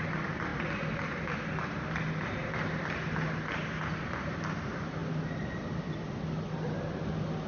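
Spectators clapping after a point in a badminton match, the clapping thinning out and dying away about four and a half seconds in, over a steady low hum.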